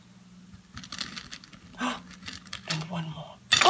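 A few soft clicks of licorice allsorts candy wheels being handled, then a tower of the candy wheels toppling onto the table with a short clatter near the end. A long, falling "Oh" from a voice follows at once.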